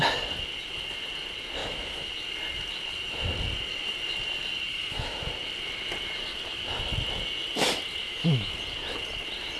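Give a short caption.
A steady, high-pitched insect chorus sounds from the roadside forest throughout. Under it a bicycle rolls over a rough, cracked road, with low rumbles and a few sharp knocks and rattles from bumps.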